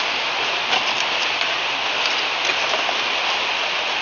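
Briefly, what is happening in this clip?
A few short, sharp plastic clicks and handling noises as the engine control unit's wiring connector is worked loose, over a steady background hiss.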